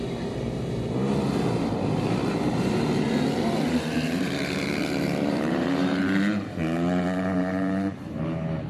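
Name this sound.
dirt bike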